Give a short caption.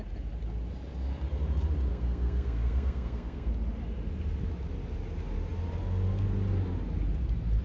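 Outdoor street ambience while walking with a crowd: a steady low rumble on the microphone, with faint distant voices calling now and then.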